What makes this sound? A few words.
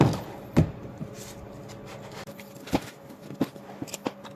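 handling noise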